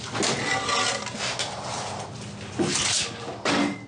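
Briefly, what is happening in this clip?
Irregular knocks and clatter of wooden boards, cardboard and debris being handled and set down on a bare concrete floor.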